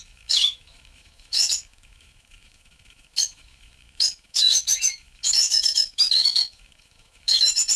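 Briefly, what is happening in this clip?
A flock of rosy-faced lovebirds calling: short, high-pitched chirps and squawks in busy flurries, with a few quieter spells between them.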